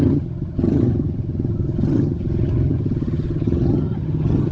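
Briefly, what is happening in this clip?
Off-road motorcycle engine running under way.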